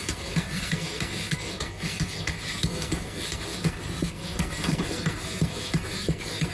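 A cat clawing at cardboard: a steady run of short scratching strokes, about three a second.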